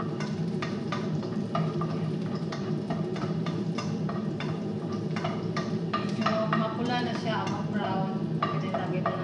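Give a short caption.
Chopped garlic sizzling in oil in a pan while a spatula stirs and scrapes it against the pan.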